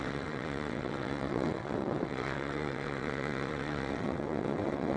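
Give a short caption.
ATV engine running as the quad drives over a rough dirt trail, its engine note stepping up and down with the throttle.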